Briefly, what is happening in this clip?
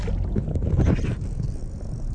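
Water sloshing and gurgling against a kayak hull.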